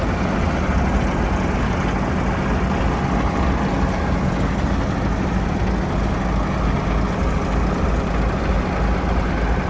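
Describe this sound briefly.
PACCAR 460 hp Euro 6 diesel engine of a DAF XF tractor unit idling steadily.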